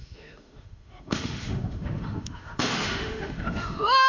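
Two firework explosions about a second and a half apart, each a sharp bang followed by a long echoing rumble.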